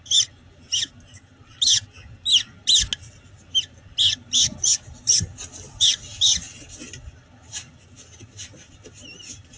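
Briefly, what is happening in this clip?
Newly hatched peregrine falcon chick peeping.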